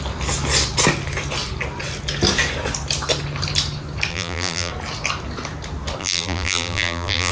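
A person chewing and biting into chicken close to the microphone: irregular wet clicks and crunches, with one louder crunch late on.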